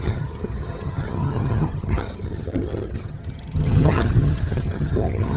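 Electric full-suspension mountain bike riding a dirt forest singletrack: tyres rolling and the bike rattling under a low rumble, with several louder knocks over bumps, the loudest about four seconds in.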